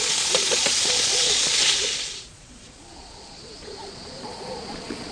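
Sausages sizzling in a frying pan on a camp stove: a steady hiss that cuts off suddenly after about two seconds. Then a quiet background with a steady high thin whine and faint repeated short calls.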